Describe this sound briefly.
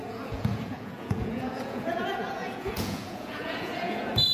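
A basketball bouncing on a hard court as it is dribbled.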